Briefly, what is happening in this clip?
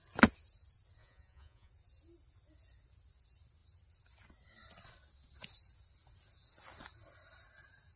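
Rummaging in a backpack: soft rustling and scattered small clicks and knocks.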